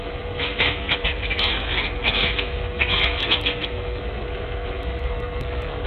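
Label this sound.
bird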